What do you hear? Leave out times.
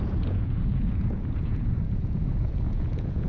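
Steady heavy wind rush on the microphone of a camera mounted outside a moving car, with the low rumble of the car running on a wet road.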